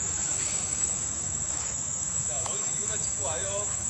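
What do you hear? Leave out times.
Steady high-pitched drone of insects.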